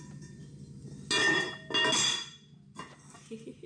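A cookware lid being set down onto a pot: two sharp clinks about half a second apart, each ringing briefly.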